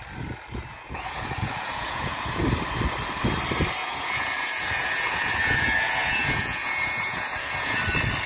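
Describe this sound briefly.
Angle grinder with a cut-off disc cutting through a steel beam, a loud whining grind.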